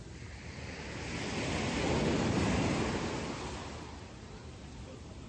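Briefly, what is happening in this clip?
Small ocean waves breaking and washing up a sand beach.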